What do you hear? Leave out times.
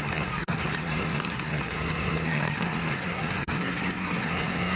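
Homelite SX135 Bandit string trimmer's small two-stroke engine idling steadily while its carburettor idle screw is turned.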